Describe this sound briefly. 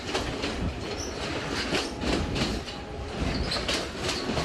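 Passenger train carriages running on the rails, heard through an open window: a steady loud rattle and clickety-clack of wheels over the track.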